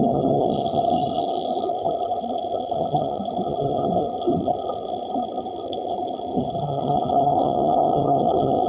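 Muffled rushing and gurgling of water, uneven, dipping in the middle and swelling louder near the end.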